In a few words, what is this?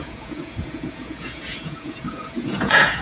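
pouring liquid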